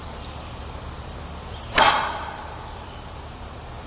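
Pneumatic antenna launcher firing once: a single sharp pop about halfway through as its stored air charge, set to about 25 PSI, drives the fishing-line projectile up out of the barrel, followed by a short ringing tail.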